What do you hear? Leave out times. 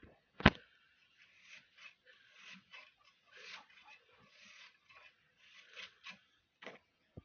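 Potato being cut into chunks on a boti, a curved iron floor blade, making short crisp cutting and scraping strokes.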